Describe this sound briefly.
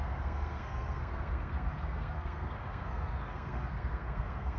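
Outdoor ambience.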